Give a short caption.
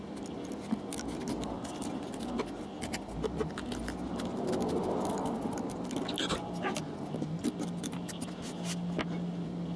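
Scattered small clicks, taps and scrapes as a craft knife cuts and picks cork underlay out from under model railway track.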